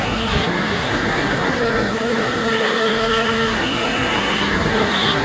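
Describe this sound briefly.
Electric motor and propeller of a Bixler RC plane whining in flight, picked up by a camera mounted on the plane over heavy wind rush. The high whine swells and glides up and down in pitch several times.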